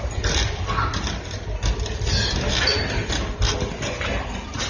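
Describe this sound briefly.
Metal shopping cart being pushed down a store aisle: the wheels rumble on the hard floor while the wire basket rattles and clinks in scattered short clicks.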